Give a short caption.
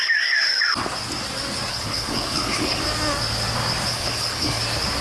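Forest ambience of insects and birds.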